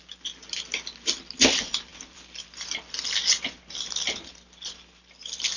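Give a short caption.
Artificial flower stems and plastic leaves rustling and crinkling as they are worked into a grapevine wreath, in irregular spells with short pauses. Two sharp clicks stand out.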